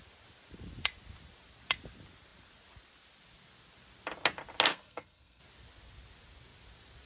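Flint and steel: a steel striker struck against a flint to throw sparks onto char cloth. There is a sharp scraping click about a second in and another at two seconds, then a quick run of four or five strikes around four and a half to five seconds.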